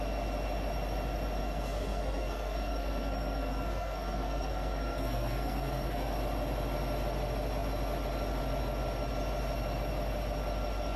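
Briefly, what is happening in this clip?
EMD SD70ACE diesel-electric locomotive sitting at high idle.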